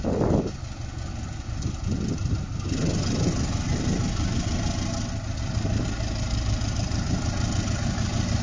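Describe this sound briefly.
Diesel locomotive engine running as a train approaches, growing steadily louder.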